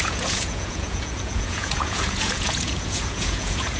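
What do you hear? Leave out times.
Water splashing and dripping as a small fishing net is hauled up out of shallow water by hand, with a few short, sharper splashes along the way, over a steady low rumble.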